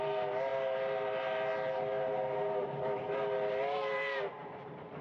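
Steam locomotive whistle blowing one long blast, a chord of several notes that rises slightly just before it cuts off about four and a half seconds in, leaving the quieter running sound of the train.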